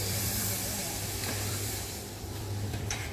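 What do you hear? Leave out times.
A steady low mechanical hum under faint background noise, with a few small clicks.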